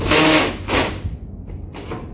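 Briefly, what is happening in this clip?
Audio equipment case being opened and handled: three short, loud metallic scraping and rattling noises.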